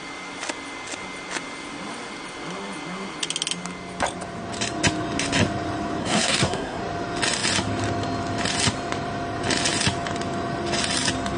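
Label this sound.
hand tool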